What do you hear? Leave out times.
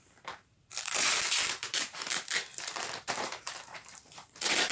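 Brown kraft wrapping paper crinkling and rustling as it is cut and folded around a parcel, in bursts with short pauses between.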